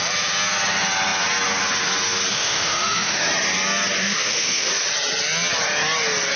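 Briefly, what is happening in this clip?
Two-stroke vintage snowmobile engines. First a sled runs with its pitch wavering up and down on the throttle.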